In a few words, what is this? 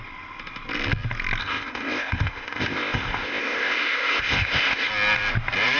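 dirt bike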